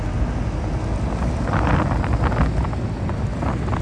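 Wind buffeting the microphone over the low rumble of a heavy diesel truck driving off a car ferry's ramp, with a brief louder patch of noise about one and a half seconds in.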